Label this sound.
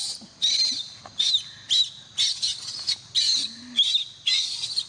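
monkey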